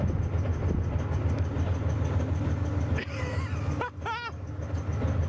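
T-54 tank's V-12 diesel engine idling with a steady low rumble.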